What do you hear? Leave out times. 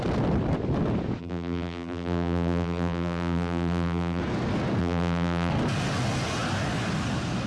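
F-35B Lightning II jet engine noise during vertical landing and hover: a loud, dense roar with a high whine that slides down in pitch. The level jumps abruptly several times as shots change.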